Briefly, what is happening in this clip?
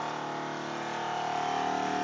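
Air-bag suspension system of a fish house working: two sharp clicks.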